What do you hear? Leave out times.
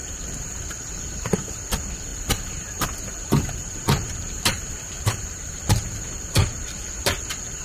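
Repeated strikes of hand-tool work, sharp knocks and a few heavier thuds.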